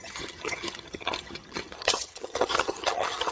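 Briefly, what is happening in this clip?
Close-miked eating: crunchy bites and wet chewing of crispy fried chicken, a dense run of sharp crackles and clicks.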